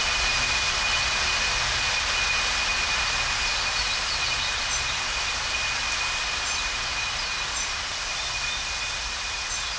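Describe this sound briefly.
Outro ambient sound bed: a steady hiss with a thin, high, steady tone and a low hum underneath, slowly fading.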